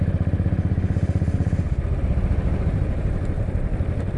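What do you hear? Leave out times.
Motorcycle engine running at a steady cruise, its exhaust pulsing in a quick, even beat.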